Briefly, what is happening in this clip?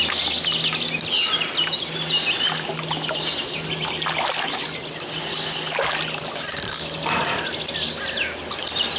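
Hooked grass carp splashing and thrashing at the surface while being played on a rod close to the bank: a few short splashes.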